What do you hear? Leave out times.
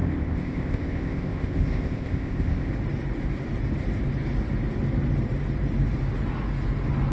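Steady low rumble of a car being driven, heard from inside the cabin: engine and tyre noise running evenly throughout.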